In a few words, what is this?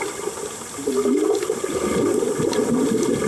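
scuba bubbles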